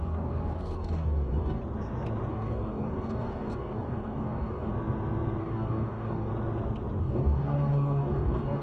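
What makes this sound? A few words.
car engine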